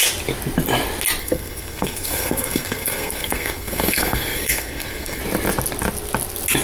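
Close-up chewing of barbecue rib meat, with scattered short wet smacks and clicks; the sharpest comes about a quarter second in.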